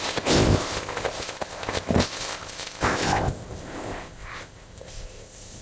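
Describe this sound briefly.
Rustling and handling noise from a phone being moved about.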